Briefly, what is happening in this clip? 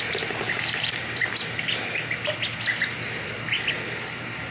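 Five-day-old ducklings peeping, many short high chirps at irregular intervals from several birds at once.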